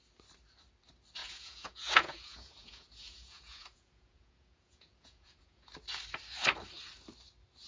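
Pages of a stiff paper accordion postcard booklet being turned and flexed, rustling in two bursts, about one and a half seconds in and again about five and a half seconds in.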